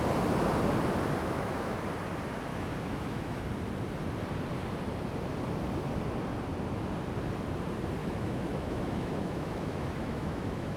牡丹灣, Mudan Township, Pingtung County - Sound of the waves
at the beach, Sound of the waves
Zoom H2n MS+XY